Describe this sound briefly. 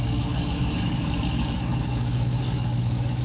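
Classic cars and hot rods rolling slowly past at low speed, their engines idling with a steady deep rumble.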